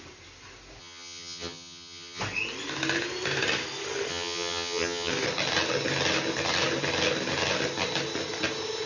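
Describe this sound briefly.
Liquid cream poured and a carton handled, with a quick run of light clicks.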